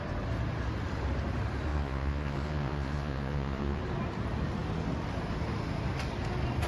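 Steady city street ambience: a low rumble of road traffic, with a few brief clicks near the end.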